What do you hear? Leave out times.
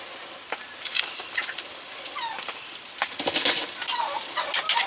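Wild turkeys giving short clucks close by.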